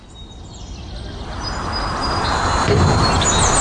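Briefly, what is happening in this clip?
Outdoor field ambience fading up from near silence, with a few short, high bird chirps.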